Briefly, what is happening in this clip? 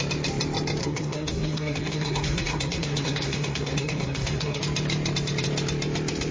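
Romet Motorynka moped's 023 two-stroke single-cylinder engine idling steadily with a fast, even putter.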